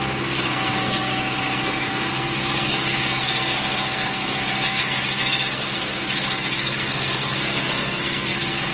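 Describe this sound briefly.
Mobile Dimension sawmill's engine running steadily at an even speed.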